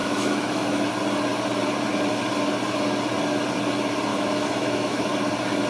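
A steady mechanical hum with a faint hiss, even and unchanging throughout.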